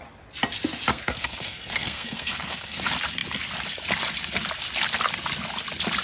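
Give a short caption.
Kitchen tap running into a glass bowl of cut yam sticks, with water splashing and sloshing as hands rub and rinse the yam.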